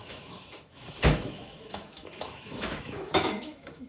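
Household handling noises: a few short, sharp knocks and clatters, the loudest about a second in and another near the end, with softer knocks between.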